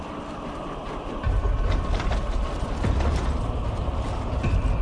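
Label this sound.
soundtrack rumble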